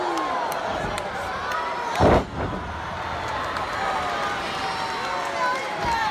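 Arena crowd cheering and shouting, with one loud thud about two seconds in as a wrestler's body is slammed onto the wrestling ring's canvas.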